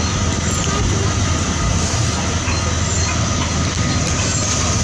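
Steady street traffic noise: a constant low rumble with a few faint clicks.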